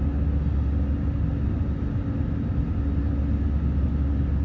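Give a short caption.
Airliner's jet engines at takeoff power heard from inside the cabin.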